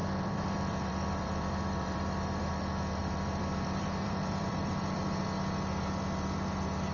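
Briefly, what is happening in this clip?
Grob G109B motorglider's 100 hp FADEC-controlled Rotax 912 flat-four engine and constant-speed MT propeller running steadily at high power during the climb after takeoff, heard from inside the cockpit.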